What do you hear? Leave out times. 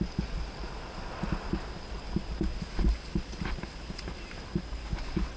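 A 2018 Giant Anthem Advanced 1 full-suspension mountain bike being ridden along a dirt singletrack: irregular knocks and rattles as it rolls over bumps in the trail, over a low rumble.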